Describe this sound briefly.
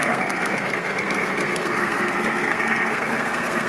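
Lionel Lionmaster Union Pacific 4014 Big Boy O gauge model locomotive and train running on three-rail track, a steady rolling and motor noise.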